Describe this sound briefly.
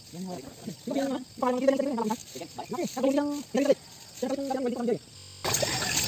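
Indistinct voices talking, over a steady high chirring of insects.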